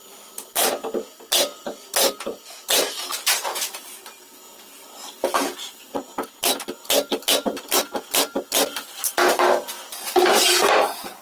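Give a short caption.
Plywood workpieces being handled on a workbench: scattered sharp wooden knocks and clicks as parts are fitted together and set down.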